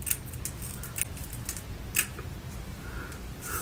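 Small scissors snipping through the lace of a lace-front wig along the hairline: a few faint, irregularly spaced snips.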